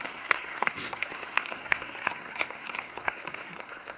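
Audience applauding, with a few nearby hands clapping sharply about three times a second over the general clapping. It dies down near the end.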